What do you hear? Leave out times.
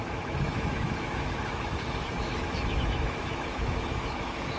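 A vehicle engine idling steadily, with birds chirping over it.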